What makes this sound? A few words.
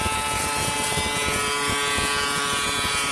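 power tool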